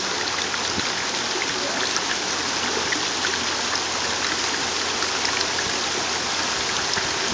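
Steady rushing noise of running water, with a few faint ticks scattered through it.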